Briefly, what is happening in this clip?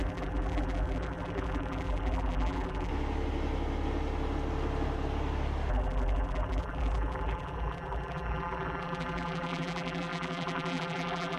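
Diesel engine of a Peterbilt 389 truck tractor idling steadily, heard from inside the cab.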